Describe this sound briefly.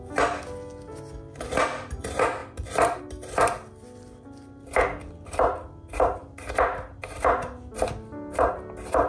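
Large kitchen knife chopping garlic cloves on a bamboo cutting board.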